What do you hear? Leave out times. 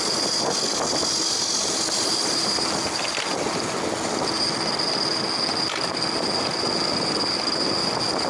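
Steady rushing wind and tyre noise from riding a bicycle, with a thin high-pitched whine running through it.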